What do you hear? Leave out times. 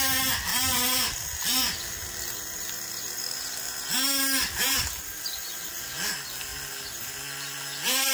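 Nitro RC truck's small glow-fuel engine revving in short blips.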